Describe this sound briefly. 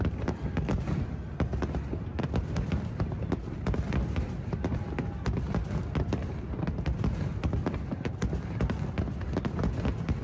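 Aerial fireworks display.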